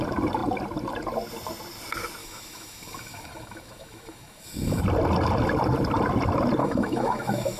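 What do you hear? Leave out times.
Scuba diver breathing through a regulator underwater.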